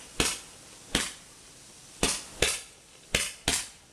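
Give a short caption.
Roman candle firing, a series of about twenty sharp pops at uneven intervals as it launches its stars one after another.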